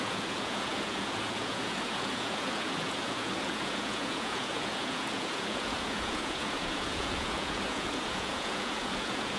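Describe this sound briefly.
Shallow stream babbling over stones in a small cascade: a steady, unbroken rush of water.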